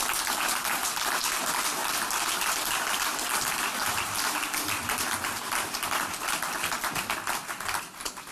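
Audience applauding: a dense patter of hand claps that dies away near the end.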